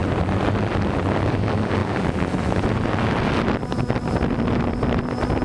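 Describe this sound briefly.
Quadcopter drone's motors and propellers humming steadily, mixed with wind rushing over the drone's own microphone.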